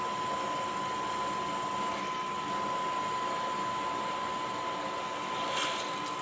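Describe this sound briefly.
Milling machine spindle running with a steady whine while drilling holes in a metal part.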